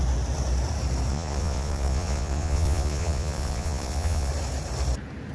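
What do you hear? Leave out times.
Outdoor town street ambience: a steady rumbling rush of noise with no clear single source.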